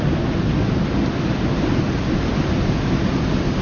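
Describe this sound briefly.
Small mountain cascade rushing over rocks close by: a steady, loud rush of water.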